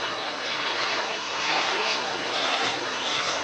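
Aircraft passing overhead: a steady roar that swells a little about halfway through.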